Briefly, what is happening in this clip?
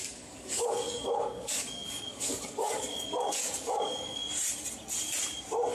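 A dog barking in short runs of two or three barks, over a scatter of sharp clicks.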